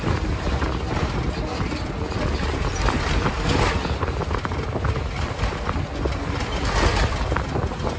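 Steady engine and road rumble heard from inside a moving Maharashtra state-transport (ST) bus.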